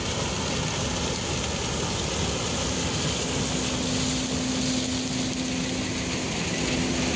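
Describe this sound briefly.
John Deere 9500 combine harvester running as it harvests standing corn, a steady machine drone with a constant hum.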